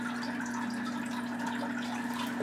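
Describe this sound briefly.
Steady low hum with an even hiss beneath it, and a few faint clicks.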